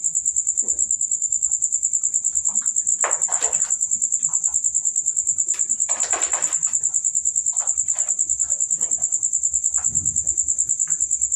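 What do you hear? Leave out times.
Crickets chirping in a steady, rapidly pulsing high-pitched trill.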